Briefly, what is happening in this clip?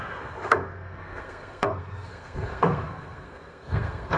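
Squash rally.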